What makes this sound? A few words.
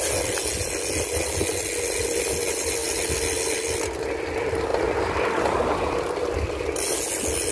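bicycle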